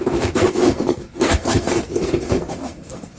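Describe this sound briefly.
Foam helmet pieces being handled, rubbing and creaking against each other, with scattered light taps and scratches.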